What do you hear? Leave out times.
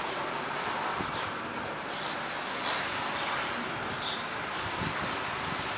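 Outdoor street ambience: a steady rushing noise.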